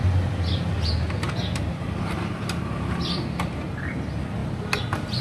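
A bird chirps several times in short high notes over a low steady hum. Scattered sharp clicks come from the Sony CMT-J100's CD tray as it closes and loads the disc.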